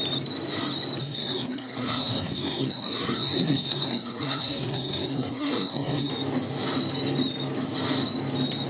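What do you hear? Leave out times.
Mini flow-wrap packing machine running while wrapping candies. A steady high-pitched whine runs over a low hum.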